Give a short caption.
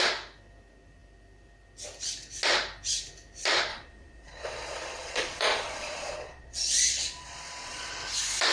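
A homemade Lego robot arm swinging a knife down at mushrooms on a plastic cutting board.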